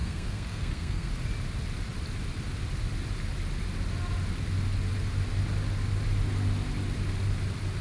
Sec., Keelung Rd., Xinyi Dist., Taipei City - Traffic noise